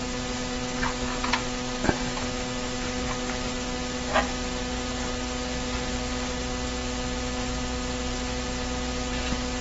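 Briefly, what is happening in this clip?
Steady electrical mains hum, with a few faint clicks and taps as plastic model hull parts are handled.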